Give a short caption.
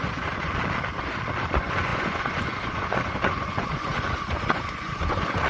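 Wind rushing over the microphone while riding along a road, over steady engine and road noise from the moving vehicle.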